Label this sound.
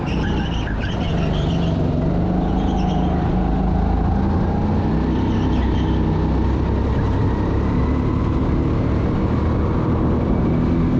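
race car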